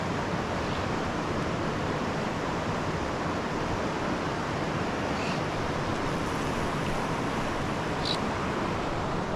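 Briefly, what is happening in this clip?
Mountain stream rushing steadily, an even hiss of moving water.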